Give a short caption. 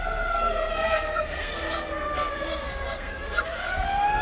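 Emergency vehicle siren in a slow wail.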